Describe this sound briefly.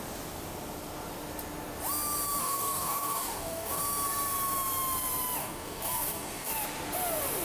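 Pneumatic strapping tool tensioning a strap around a coil of slit steel strip.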